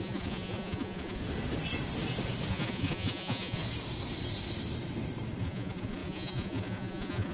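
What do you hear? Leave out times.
A train rolling past on the track for the whole stretch: a steady rumble of wheels on rail, with irregular clicking from the rail joints and brief high squeaks from the wheels now and then.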